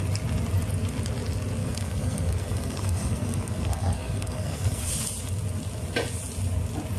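Oil sizzling in a frying pan while a wooden spatula stirs and scoops the fried mixture, over a steady low hum. A single sharp knock late on.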